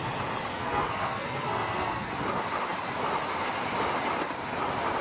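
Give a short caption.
Diesel locomotive hauling a passenger train at speed.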